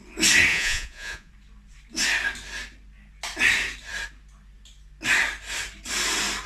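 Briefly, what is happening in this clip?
A man breathing hard under heavy exertion while pressing dumbbells overhead.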